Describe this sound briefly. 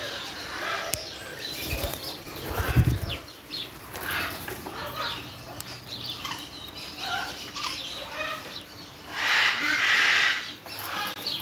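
Parrot wings flapping as a bird moves about.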